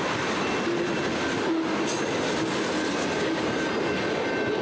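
Freight train rolling steadily past at close range: a loud, continuous rumble and rattle of steel wheels on the rails, with a faint, steady high-pitched squeal.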